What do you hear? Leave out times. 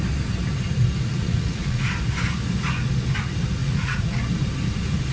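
Fish frying in a large karahi of hot oil: a steady sizzling hiss over a continuous low rumble, with scattered sharp clinks of a metal utensil against the pan.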